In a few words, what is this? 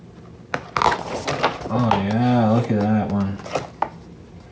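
book page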